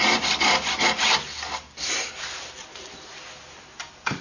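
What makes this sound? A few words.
hand saw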